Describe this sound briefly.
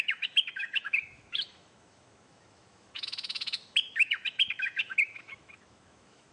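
Bulbuls calling, a caged decoy among them.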